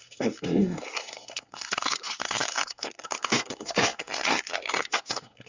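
A trading-card pack's wrapper crinkling and being torn open by hand: a dense run of crackling lasting about five seconds.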